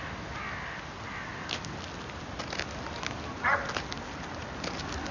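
Outdoor park ambience with faint bird chirps, and one short, harsh bird call about three and a half seconds in.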